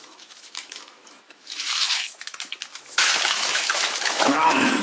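A small cardboard candy box being handled and opened, with scattered clicks and a short rustle, then a dense, louder crinkling and clattering from about three seconds in as a hand rummages through a pile of plastic-wrapped candies.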